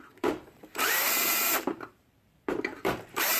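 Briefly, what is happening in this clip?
Power drill run in two short bursts, the first with a rising whine as the motor spins up, backing screws out of the projector's bottom case. A few light handling clicks come before each run.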